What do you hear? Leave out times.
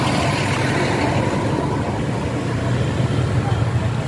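Motor vehicle engine droning steadily under road and wind noise.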